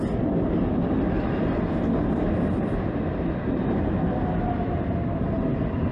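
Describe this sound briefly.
SEPTA Market–Frankford Line train passing beneath and running off down the track: a loud, steady rumble of wheels on rails with a faint motor whine.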